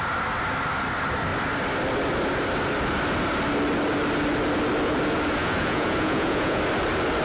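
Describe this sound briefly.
Suzuki Hayabusa's inline-four engine pulling hard at full throttle near top speed, under a loud rush of wind on the microphone.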